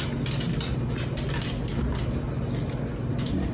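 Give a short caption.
Irregular light clicks and taps with a handful of louder knocks scattered among them, over a steady low hum.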